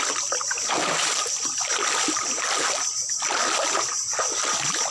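Footsteps squelching and splashing through shallow water and soft mud on a creek bed, a step roughly every second or less.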